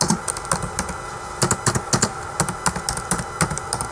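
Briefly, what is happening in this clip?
Typing on a laptop keyboard.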